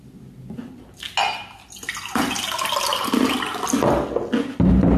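Water being poured from a jug into a glass, then a dull thump near the end.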